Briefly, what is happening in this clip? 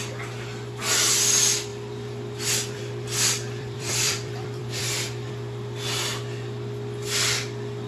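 Water sloshing as a man lowers himself into a cold plunge tub of about 52 °F water.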